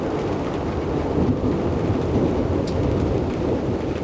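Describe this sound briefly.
Steady rain.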